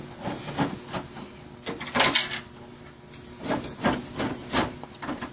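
Magnetic-tip Phillips screwdriver backing out the screws that fix the power supply to a Dell OptiPlex's sheet-steel chassis. It makes an irregular run of small metallic clicks and scrapes, with a louder clack about two seconds in.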